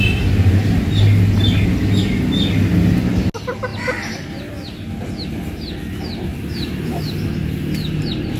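Backyard chickens clucking and calling, with a run of short, high, falling chirps about twice a second through the second half. A steady low hum under the first few seconds cuts off abruptly.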